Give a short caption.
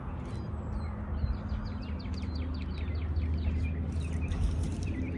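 Songbirds chirping.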